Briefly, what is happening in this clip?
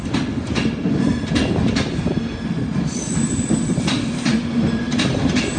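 Electric express passenger train running past, a steady rumble of wheels on rail with high-pitched flange squeal from the wheels on curved track.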